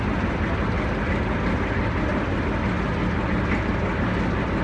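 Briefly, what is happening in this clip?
Steady running of the engine or power unit that drives a tipping trailer's telescopic hydraulic cylinder, a constant low hum under a broad mechanical noise, while the tipper body lowers onto the chassis.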